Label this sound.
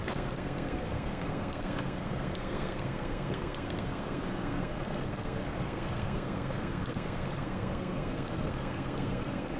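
mouse and keyboard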